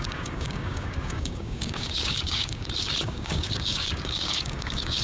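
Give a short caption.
Wood fire crackling, with sharp pops scattered irregularly over a low steady rumble.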